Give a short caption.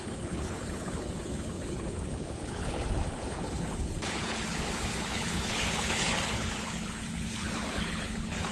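Small waves washing on a pebble shore, with wind on the microphone.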